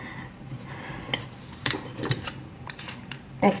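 A small knife working at the hard shell of a mature brown coconut: a quick, uneven run of light, sharp clicks as the blade taps and pries at the shell, starting about a second in and lasting about two seconds.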